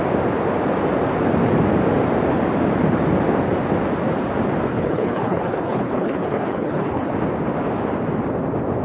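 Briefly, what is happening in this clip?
Wind rushing over the microphone of a Garmin VIRB action camera on a skier moving downhill, mixed with skis sliding on packed snow.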